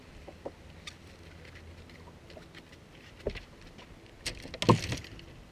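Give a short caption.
Knocks and rattles of a landing net and tackle being handled on a boat deck.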